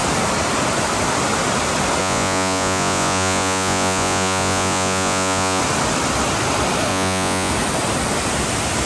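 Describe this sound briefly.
Steady rush of a mountain creek cascading over boulders below a tall waterfall, whitewater spilling down rock steps.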